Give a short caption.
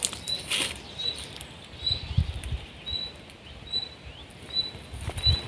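Dry leaves rustling and crunching in several short bursts as they are handled into a plastic crate and stepped through.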